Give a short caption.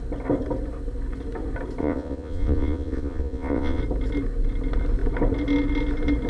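Bicycle riding heard through an action camera's waterproof case mounted on the bike: a low steady rumble with several sharp clacks and bumps from the bike at uneven intervals.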